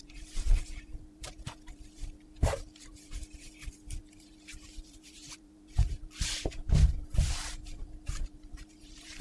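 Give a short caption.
Cloth napkin being folded and smoothed by hand on a tablecloth: irregular soft rustles and brushes of fabric with scattered light taps, over a faint steady hum.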